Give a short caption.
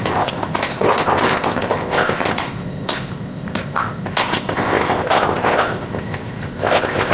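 Plastic snack pouch crinkling as a hand rummages inside it for chocolate-covered nuts.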